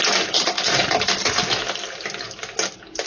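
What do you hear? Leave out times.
Hands squeezing and kneading clear slime packed with small plastic straw pieces, giving a dense run of wet squelching and quick crackling clicks.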